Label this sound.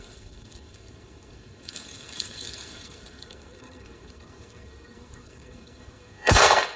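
pistol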